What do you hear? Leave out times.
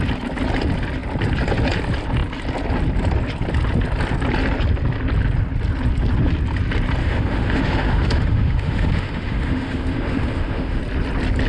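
Wind buffeting the microphone of a camera riding on a moving mountain bike, with the tyre and rattle noise of riding a dirt trail: a steady rushing noise with a heavy low rumble that swells and eases.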